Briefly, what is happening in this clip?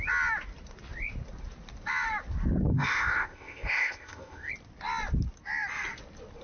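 A flock of house crows cawing: many short, harsh calls following and overlapping one another throughout.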